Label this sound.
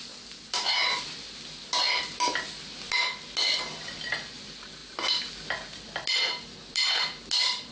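frying pan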